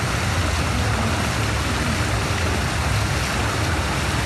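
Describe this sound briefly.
Churning, splashing water of a wave river.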